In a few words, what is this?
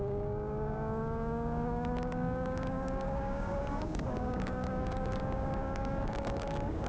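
motorcycle engine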